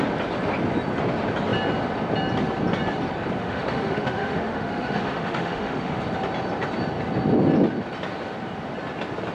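Steady, loud rumbling noise with faint high, thin squeal-like tones above it, and a brief louder low burst about seven seconds in.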